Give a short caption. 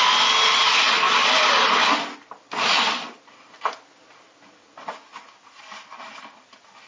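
Electric drill spinning a hole saw as it cuts holes through the wall of a plastic bucket and its liner.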